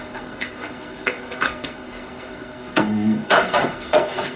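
A MakerBot 3D printer's removable build plate being handled and slid back into the printer: a few faint clicks, then from about three seconds in a quick run of sharp knocks and scrapes as the plate goes into its slot.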